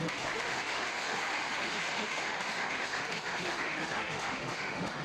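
Audience applauding: steady clapping from many hands.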